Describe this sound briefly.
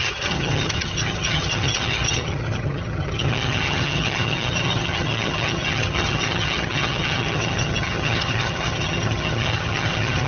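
A 36 hp tractor engine running steadily, driving a PTO-shaft-powered manure-spreading implement whose frame rattles.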